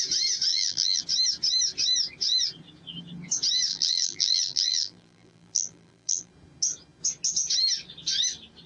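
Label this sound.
sunbird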